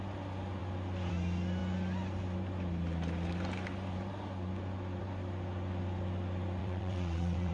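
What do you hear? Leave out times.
Tigercat H822C tracked harvester's diesel engine running steadily under hydraulic load.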